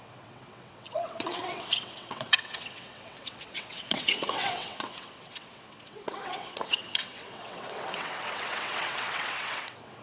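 A doubles tennis rally: a series of sharp racket strikes on the ball, with the players crying out on their shots. Near the end the crowd applauds as the point finishes.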